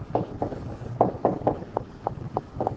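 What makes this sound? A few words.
stylus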